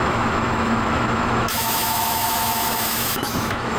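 Screen-soldering machine on a circuit-board line: a loud hiss with a whine starts about halfway in, lasts nearly two seconds and stops suddenly, then a few sharp clicks follow. A steady hum runs underneath.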